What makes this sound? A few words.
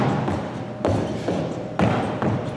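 footsteps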